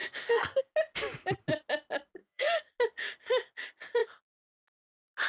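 People laughing and giggling in quick, high-pitched bursts for about four seconds.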